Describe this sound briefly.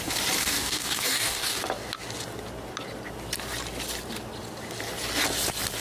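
Leaves and twigs rustling, crackling and scraping against a camera held up on an extended monopod, with sharp clicks of handling.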